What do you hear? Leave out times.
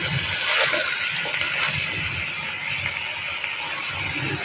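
Silicone spatula stirring and tossing macaroni and vegetables in a non-stick wok: a steady rustling scrape of food against the pan over a low hum.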